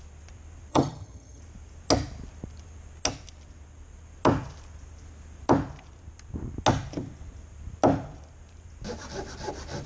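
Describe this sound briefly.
A standing tree stem being felled by hand.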